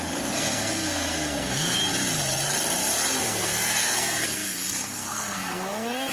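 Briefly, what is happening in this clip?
Rally car engines revving hard, rising and falling in pitch again and again, with tyre squeal and skidding as the cars are drifted and spun. A BMW E30 rally car is among them.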